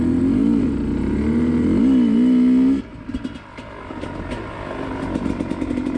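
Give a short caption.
Dirt bike engine revving on the trail, its pitch swinging up and down repeatedly as the throttle is worked.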